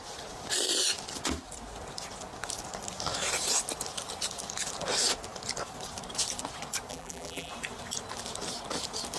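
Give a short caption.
Close-miked wet chewing, gnawing and sucking on a braised marrow bone, in quick runs of sharp clicks.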